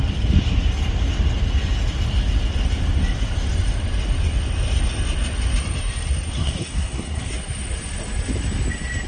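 A train running on the rails: a steady rumble of wheels and cars, with a faint high squeal from the wheels above it.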